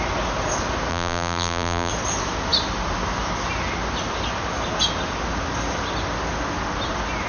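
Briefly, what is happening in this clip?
Steady backyard ambience, an even outdoor hiss.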